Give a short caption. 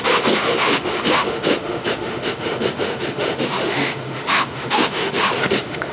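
A five-month-old baby sniffing through her nose over and over, in many short, quick sniffs that come in irregular clusters. It is a playful game of sniffing, not a sign of a cold.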